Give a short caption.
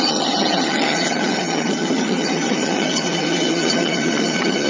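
Steady hum and whine of the Train 18 electric multiple-unit trainset, a few constant tones over an even rushing noise, with no rhythm of wheel beats.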